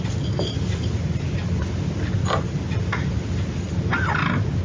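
Fingers rubbing and scraping a moist spice-powder paste against a ceramic plate: a few faint, brief strokes over a low steady hum, the loudest a little after four seconds in.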